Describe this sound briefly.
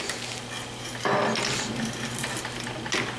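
Irregular sharp metallic clinks and clanks while holes are tapped in a steel adapter plate on a tapping machine, with steel tools and the plate knocking together, over a low steady hum.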